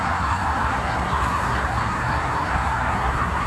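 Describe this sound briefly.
Steady outdoor background noise, with faint high bird chirps now and then.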